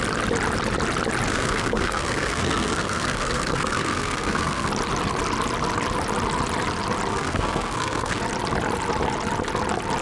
Sound effects > Objects / House appliances
Gladys Hydrophone recording of water pouring into a bathroom sink from a tap at various flow rates including draining water from the sink.